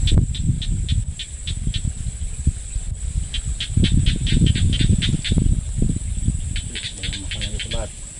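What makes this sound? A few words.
cricket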